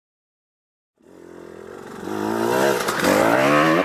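KTM 125 XC-W two-stroke enduro motorcycle revving hard as it is ridden, its pitch rising and falling several times. The engine comes in about a second in and grows louder.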